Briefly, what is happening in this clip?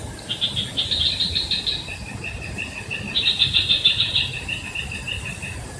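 Wildlife chorus.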